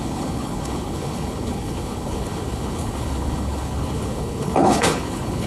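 Potter's wheel turning with a steady low hum while a metal rib and wet fingers shape the rim of a wild-clay pot. About four and a half seconds in there is a short, loud noise in two quick pulses.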